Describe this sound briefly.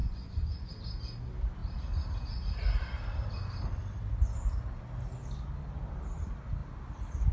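Outdoor ambience.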